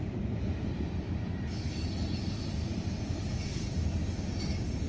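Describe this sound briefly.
Freight train cars rolling past with a steady rumble.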